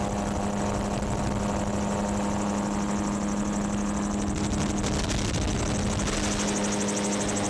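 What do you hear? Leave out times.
Gyrocopter engine and propeller running steadily in flight, holding an even pitch, with wind rushing over the open cockpit.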